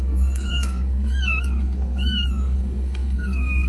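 A litter of kittens mewing, several high-pitched meows overlapping and following one another about every half second, over a steady low hum.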